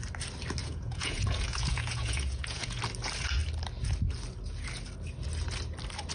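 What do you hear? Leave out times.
Clear glitter slime being squeezed and stretched by hand around a plastic action figure: a continuous sticky crackling and popping.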